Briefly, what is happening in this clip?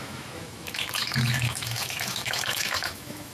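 Thick curry sliding and splattering wetly out of a steel kadai onto a steel plate as a spoon scrapes it out.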